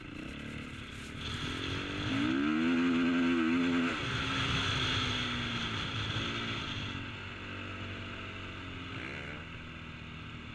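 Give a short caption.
KTM 450 four-stroke single-cylinder motocross bike engine, revved up and down repeatedly while riding over sand dunes, heard from a helmet-mounted camera.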